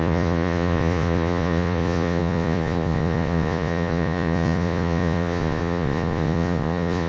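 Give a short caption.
Steady interior running noise of a Zhong Tong articulated city bus under way: low engine and road rumble with a steady high whine over it.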